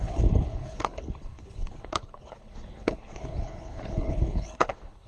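Stunt scooter's hard wheels rolling over rough, cracked concrete with a steady low rumble, broken by a few sharp clicks about a second apart.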